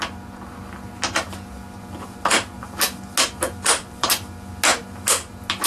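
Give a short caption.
Impact socket being pushed onto and pulled off the pin detent anvil of a DeWalt DCF899 impact wrench again and again: a string of sharp metal clicks and knocks as the socket seats and the detent pin catches and releases.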